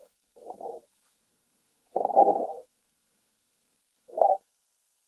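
Three short, muffled low sounds picked up over a video-call microphone, the middle one the longest and loudest.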